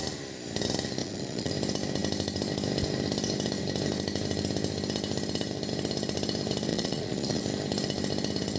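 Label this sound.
brush cutter engine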